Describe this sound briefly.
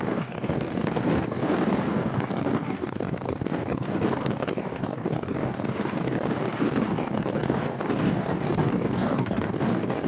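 Wind rushing and buffeting over the microphone on a rigid-hull inflatable boat under way, with the boat's engine and water rushing past the hull mixed in underneath. The noise is loud and steady, swelling and easing slightly.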